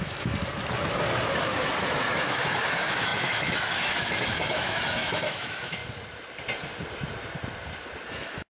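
An EP07 electric locomotive and a train of passenger coaches pass close by at speed. The wheels clatter over the rail joints, and the rushing noise is loudest for a few seconds as the coaches go past, then fades as the end of the train draws away. The sound cuts off suddenly near the end.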